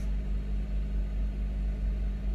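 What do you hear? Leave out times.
Toyota Land Cruiser Prado's engine idling steadily with the car standing still, heard from inside the cabin as a low hum.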